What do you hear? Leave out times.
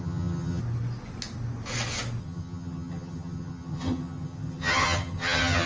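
12 V lithium cordless drill driving screws up into the underside of a wooden tabletop, whirring in a series of short bursts over a low steady hum. The battery is running flat.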